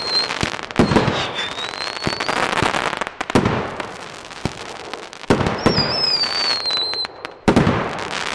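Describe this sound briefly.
A multi-shot fireworks cake firing.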